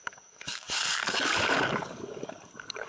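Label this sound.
water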